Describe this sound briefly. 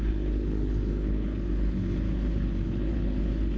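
Sport motorcycle engines running steadily at low revs, idling and rolling slowly with no hard revving. The closest is the BMW S1000RR's inline-four; other sportbikes are running around it.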